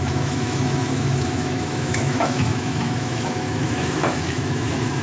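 Boiled mutton pieces going into a kadai of frying masala paste, sizzling as a metal spatula stirs them in and scrapes the pan twice, with a steady low hum underneath.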